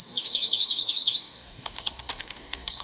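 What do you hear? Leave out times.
Birdsong of rapid, repeated chirping trills in two bursts, mixed with a run of keyboard typing clicks.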